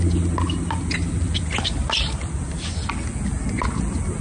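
Pickleball paddles striking the hard plastic ball in a quick exchange at the net, with bounces on the hard court: a string of sharp pops, the loudest about two seconds in.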